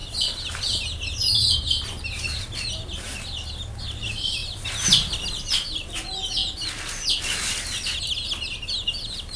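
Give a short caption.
A flock of young chicks peeping continuously, many short high chirps overlapping.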